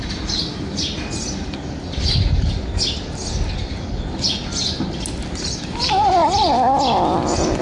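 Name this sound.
cat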